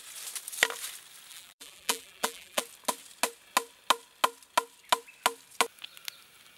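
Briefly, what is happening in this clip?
A wooden stick knocking a knife blade down into a green bamboo stalk to split it.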